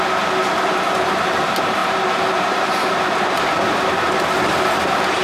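Yurikamome rubber-tyred automated train running steadily, heard from inside the car: an even rolling noise with a steady motor hum, and a couple of faint ticks about one and a half and three and a half seconds in.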